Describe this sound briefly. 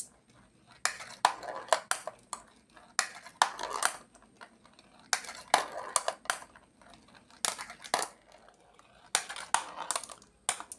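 Glass marbles rolling down a plastic spiral ramp and dropping into a plastic toy dump truck's bed, clattering against the plastic and the marbles already there.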